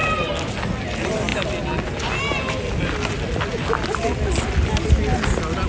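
Indistinct voices of people talking among a crowd of passers-by, with a higher-pitched voice just after the start, over a low steady rumble.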